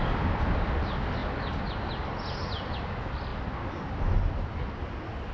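A bird calling a quick series of about eight descending chirps for roughly two seconds, starting about half a second in, over a steady rumbling background noise.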